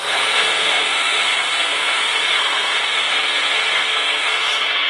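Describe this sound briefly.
Hydraulic pump of a 1/14 scale RC MAN 8x8 truck's loader crane, running with a steady whine while the crane boom is raised.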